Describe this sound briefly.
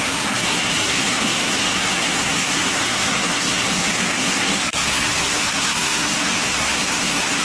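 Tractor engine running steadily under load while driving a rotary tiller through waterlogged paddy mud.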